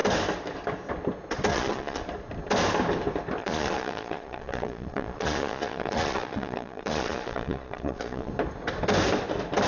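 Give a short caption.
Many fireworks exploding together: a dense, irregular run of sharp bangs and crackle.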